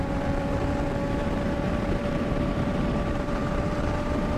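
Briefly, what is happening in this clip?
Honda 650 sportbike's inline-four engine pulling hard in a high gear, its pitch rising slowly and steadily as the bike accelerates toward 200 km/h. Heavy wind rush across the helmet and camera runs under it.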